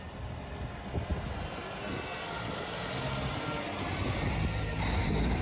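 Heavy trucks' diesel engines rumbling as trucks drive past, growing louder near the end.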